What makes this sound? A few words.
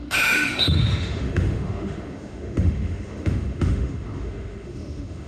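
basketball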